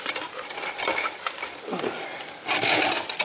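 Handling noise from a cardboard drink carton and plastic cups: scattered rustles and light knocks, then a louder clatter about three seconds in. A man's voice starts near the end.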